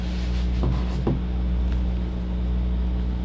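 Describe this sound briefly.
Steady low electrical hum.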